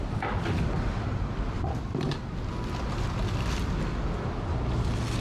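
Two sharp knocks on a wooden cutting board about one and a half seconds in, as the knife and pineapple are set down, over a steady low background rumble; a few faint crinkles of a thin plastic bag follow.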